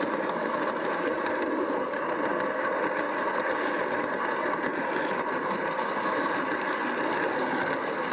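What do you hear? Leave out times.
G-scale model train running on its garden track: a steady mechanical running sound with a motor hum and wheel rattle.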